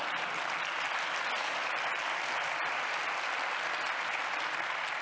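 Audience applause, a dense, steady clapping that holds at an even level throughout.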